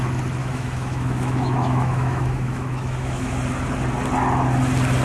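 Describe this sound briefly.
Small surf waves washing up and draining back over sand, with wind buffeting the microphone.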